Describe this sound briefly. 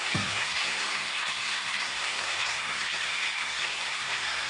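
Battery-powered Thomas & Friends toy engines running on plastic track: a steady high whir from their small motors and wheels, with a few light clicks and knocks.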